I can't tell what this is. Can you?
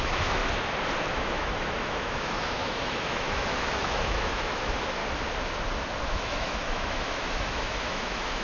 Waves at the beach
Recorded at the beach with some wind. Used a deadcat + H1